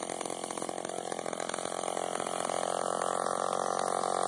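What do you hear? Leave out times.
Ram Tools Deluxe RC-18D chainsaw's two-stroke engine idling steadily after a cut.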